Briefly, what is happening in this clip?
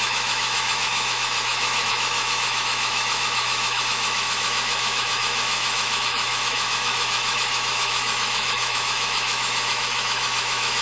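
Metal lathe running steadily, turning down a metal billet under a cut. It makes an even machine drone with a low hum and several high steady tones.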